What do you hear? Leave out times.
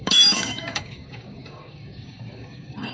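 Scattered light metallic clicks of a combination wrench working the nut on a Suzuki Multicab's tie-rod end stud.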